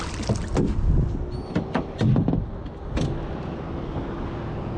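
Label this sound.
boat handling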